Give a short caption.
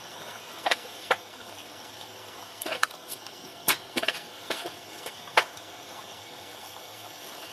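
Two small dogs eating dry kibble from bowls.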